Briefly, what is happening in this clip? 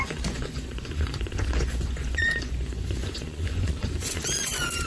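Mother Maine Coon cat purring steadily while her two-week-old kittens nurse, with frequent short, high squeaky mews from the kittens, each rising and falling in pitch.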